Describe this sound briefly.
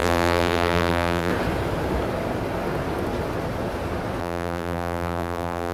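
Gauge 1 live steam model locomotive in Southern Pacific Daylight livery pulling away.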